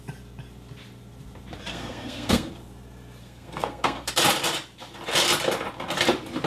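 Kitchen utensil drawer being opened and rummaged through, with utensils clattering inside it, then a sharp knock near the end.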